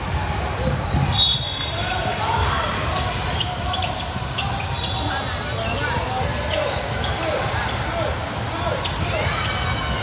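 A basketball bouncing on a hardwood court, with repeated short thuds, over a steady hubbub of spectators' voices and shouts, all echoing in a large hall.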